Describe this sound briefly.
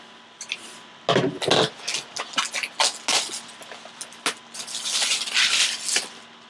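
Clear plastic shrink-wrap being torn and peeled off a sealed cardboard trading-card box: rubbing and scraping of the wrap on the box, a quick run of sharp crackles and clicks as it splits.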